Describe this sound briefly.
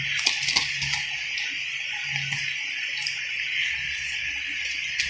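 Light clicks and taps of a plastic Blu-ray case being handled and turned over in the hand.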